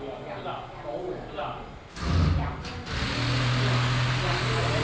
Ln., Sec., Xinyi Rd., Da’an Dist. - Exhibition arrangement
Exhibition arrangement, The original staff quarters, The scene turned into art exhibition space